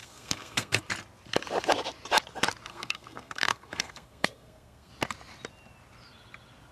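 Camera handling noise and rustling corn leaves: a run of irregular sharp crackles and scrapes for about five seconds, then quieter, with a couple of faint high chirps near the end.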